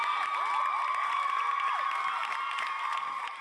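A crowd of teenagers cheering and screaming, many high voices overlapping and held, fading a little near the end.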